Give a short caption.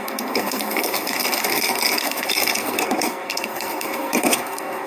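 Small M4 screws, washers and nylock nuts clinking and rattling as they are handled and fitted into frame parts, with scattered sharp clicks and light scraping.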